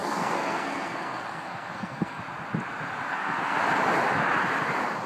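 Road traffic passing: tyre and engine noise swells and fades, once near the start and again, louder, about four seconds in.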